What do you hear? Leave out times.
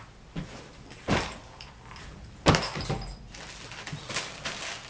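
Pink bedding and a plastic-wrapped package being handled on a bed: rustling of fabric and crinkling plastic.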